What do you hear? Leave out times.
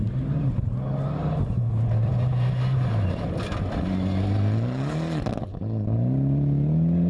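Rally cars at full throttle on a gravel stage, their engines revving up and dropping through quick gear changes as each car passes, with gravel and tyre noise underneath.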